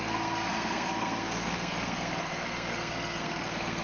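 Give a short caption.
Massey Ferguson 260 tractor's diesel engine running under heavy load, pulling a fully loaded trolley.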